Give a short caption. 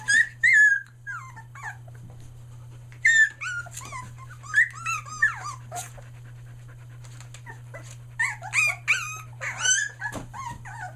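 A litter of three-week-old Australian Shepherd puppies whining and crying: high, wavering cries from several pups at once, coming in bouts with quieter gaps between.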